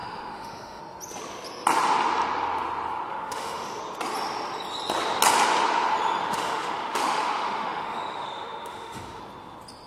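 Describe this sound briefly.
A rubber frontenis ball being struck by rackets and smacking off the fronton wall.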